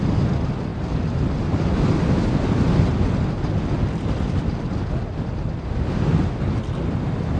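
Wind noise on the microphone over the distant, steady drone of a Pitts S1-S aerobatic biplane's four-cylinder engine and propeller high overhead.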